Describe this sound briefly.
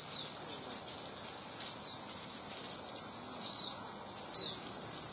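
Steady, high-pitched daytime insect chorus.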